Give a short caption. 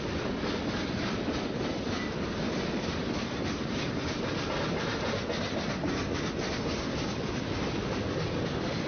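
Freight train of tank cars rolling past close by: a steady rumble with the wheels clicking over the rail joints.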